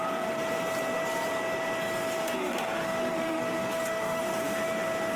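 Steady machine hum with a constant whine that holds one pitch throughout.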